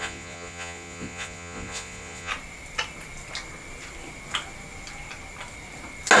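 Spoon and fork clicking against a plate while eating: light, irregular clicks, with one sharp, much louder clink about five and a half seconds in.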